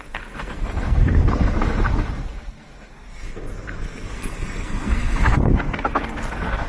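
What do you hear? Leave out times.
Mountain bike riding down a dirt trail: tyres rolling over dirt and rock, with knocks and rattles over bumps and wind rushing over the camera's microphone in repeated surges.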